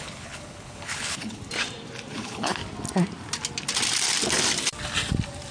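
Aluminium foil crinkling in short bursts as hands press it down around a metal tray, with a louder rustle about three and a half seconds in.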